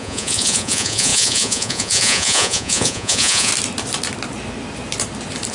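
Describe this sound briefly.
Foil trading-card pack wrapper crinkling and tearing as the pack is handled and ripped open.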